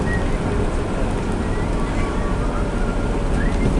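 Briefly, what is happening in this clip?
Bus engine and road noise heard from inside the cabin while driving: a steady rumble, with faint indistinct voices of passengers underneath.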